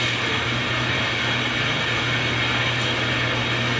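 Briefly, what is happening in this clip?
Steady rush of running water in a public bath over a low hum.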